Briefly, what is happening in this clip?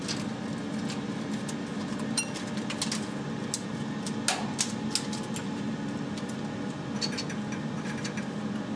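Scattered metallic clicks and small knocks as a 35mm film projector's film path is threaded by hand.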